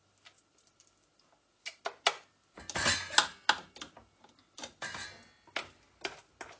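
Wooden spoon knocking and scraping against a stainless-steel saucepan and a plastic funnel while hot marmalade is spooned into a jar. A couple of knocks come about two seconds in, then a quick run of sharp clicks and knocks follows from about three seconds in.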